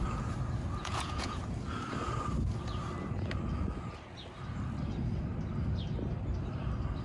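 Outdoor ambience: an uneven low rumble of wind or handling on the microphone, with a soft low thump between one and a half and two and a half seconds in. Faint short high chirps come every second or two.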